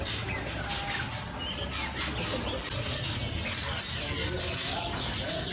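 Many caged songbirds chirping and whistling at once, short calls overlapping in a busy chorus. About halfway through a thin, steady high note joins in.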